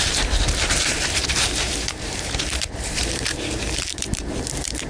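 Perilla leaves frozen stiff in the cold, crackling and snapping as hands crumple and tear them: a run of irregular sharp, crisp crackles.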